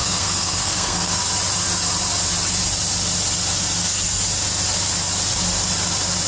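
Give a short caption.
CNC milling machine cutting cold-rolled 1018 steel with a half-inch carbide end mill spinning at 6,000 rpm: a steady, loud, high-pitched cutting noise over a low machine hum.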